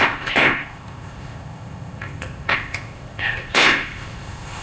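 Scissors snipping cotton macrame cord and being handled on a tabletop: a handful of short, sharp snips and taps at irregular intervals, two close together near the start and a louder one near the end.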